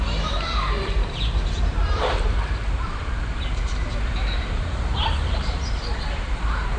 frueher morgen, verkehr und passanten am bahnübergang, einfahrt der bahn, schliessen der schranke, vorbeifahrt bahn, öffnen der schranke, abfliessen des wartenden verkehrs, schulkinder
soundmap nrw - social ambiences - sound in public spaces - in & outdoor nearfield recordings